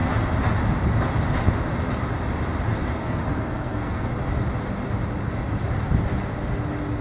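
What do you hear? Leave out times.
Freight train wagons rolling past on the track.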